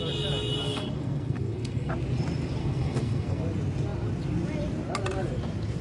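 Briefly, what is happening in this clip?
Busy roadside ambience: several men talking around the stall over a steady low traffic rumble.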